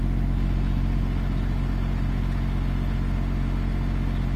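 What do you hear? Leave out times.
2007 Dodge Grand Caravan's V6 engine idling steadily, heard from under the open hood.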